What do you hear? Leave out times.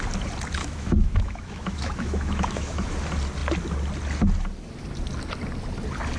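Kayak paddle strokes: the double-bladed paddle dipping into the water on alternating sides.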